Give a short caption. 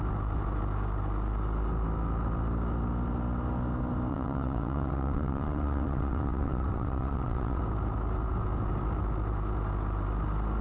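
500 mini sprint's 500 cc engine at racing speed, heard onboard.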